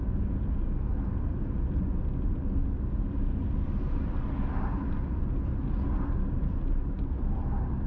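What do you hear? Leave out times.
A car driving in city traffic, heard from a dashcam inside it: a steady low rumble of engine and tyre noise.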